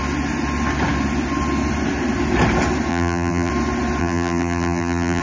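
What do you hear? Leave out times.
Komatsu PC195 hydraulic excavator's diesel engine running steadily under load while it digs, with sharp knocks and cracks scattered through as the bucket works through soil, roots and branches.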